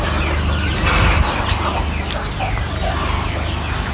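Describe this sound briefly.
Birds calling in short, repeated downward-sweeping chirps over a steady low rumble, with a few soft thumps.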